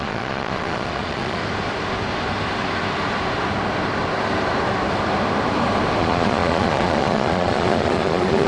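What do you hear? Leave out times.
John Deere 7R.330 tractor pulling a Krone HDP2 big square baler, the tractor engine and baler running steadily under load and growing steadily louder as the rig comes closer, with a steady hum throughout.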